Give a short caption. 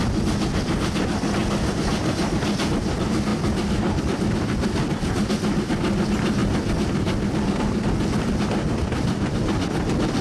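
BR Standard class 4 tank locomotive 80002 hauling its train, heard from a carriage window: a steady rumble and rush of wheels on rails and wind.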